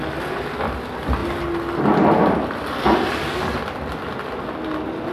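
Chicken pieces sizzling in oil in a non-stick frying pan, frying with ginger-garlic paste, as they are stirred and turned with a slotted spatula. The sizzle surges louder about two seconds in and again briefly about a second later.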